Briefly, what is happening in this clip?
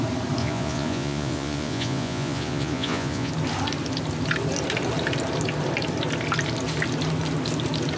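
Food deep-frying in hot oil.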